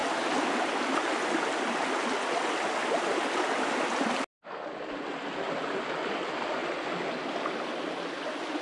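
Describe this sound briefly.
Steady rush of creek water flowing.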